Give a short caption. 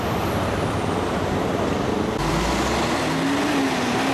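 Street traffic: car and truck engines idling and pulling away, their pitch rising and falling.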